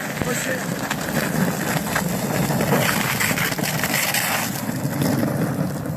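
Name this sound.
sled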